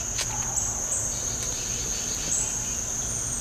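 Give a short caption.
Steady high-pitched chorus of singing insects.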